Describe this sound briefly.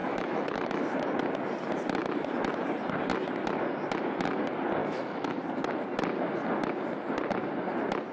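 Fireworks display: a dense, unbroken barrage of shell bursts, bangs and crackling.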